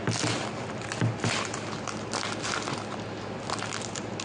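Clear tape and plastic wrapping crinkling as a homemade tape-covered squishy is squeezed and handled, with a cluster of sharp crackles in the first second and a half and lighter crinkles after.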